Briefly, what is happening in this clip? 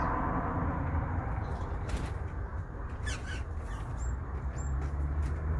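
Scattered short bird chirps and calls over steady low outdoor background noise.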